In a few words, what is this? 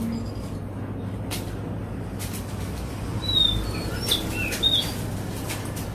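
magpie-robin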